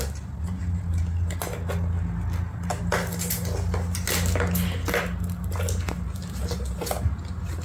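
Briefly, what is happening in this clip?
Plastic clicks and knocks of a ball rolling round the tracks of a plastic tower ball toy and of kittens' paws batting at it, irregular and scattered.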